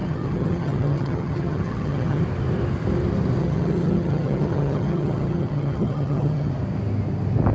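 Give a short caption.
Street traffic ambience.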